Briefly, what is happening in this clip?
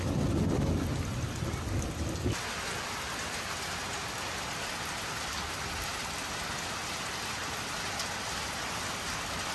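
Steady rain.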